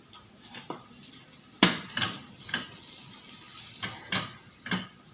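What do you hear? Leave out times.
Wooden spatula scraping and knocking against a metal wok as fried rice is stir-fried: irregular taps and scrapes.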